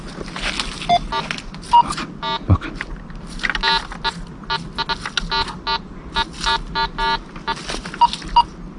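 Metal detector giving many short beeps of one steady pitch as its search coil is swept over the ground, some coming in quick runs, over a faint rustle of dry leaves.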